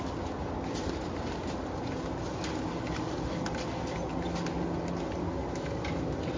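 Supermarket aisle din with a shopping cart rolling along the floor, its wheels and wire basket rattling, and many small clicks.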